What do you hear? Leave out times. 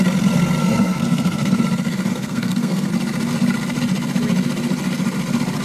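Food processor motor running steadily with a constant hum, its blade churning chunks of frozen yogurt with a splash of half-and-half into frozen yogurt.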